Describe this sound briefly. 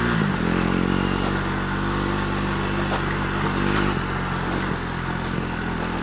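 KTM Duke 390's single-cylinder engine running as the motorcycle is ridden, the revs rising and falling several times with the throttle.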